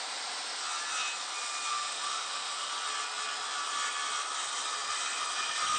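Corded circular saw running at full speed and crosscutting a wooden board, a steady high whine mixed with the rasp of the blade through the wood, finishing the cut near the end.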